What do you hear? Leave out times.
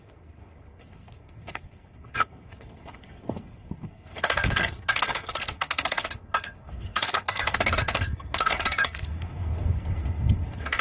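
A mason's steel trowel tapping and clinking against hollow clay bricks and mortar while bedding bricks into a wall.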